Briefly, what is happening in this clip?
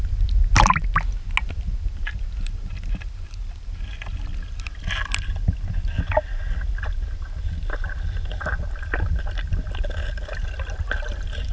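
Pool water splashing and sloshing against a GoPro in its waterproof housing as it is dipped under the surface, with a steady low rumble and muffled gurgles and knocks.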